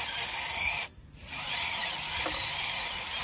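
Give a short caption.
Large overhead game-fishing reel on a bent shark rod with its drag and clicker buzzing steadily as a hooked shark strips line.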